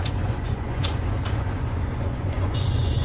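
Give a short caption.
A steady low rumble, with scattered short clicks and smacks of eating by hand: chewing, and fingers picking at pieces of mutton curry.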